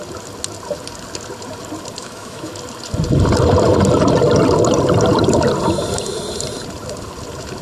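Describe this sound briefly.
A scuba diver's regulator underwater.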